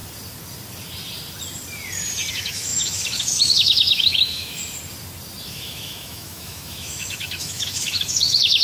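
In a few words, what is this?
bird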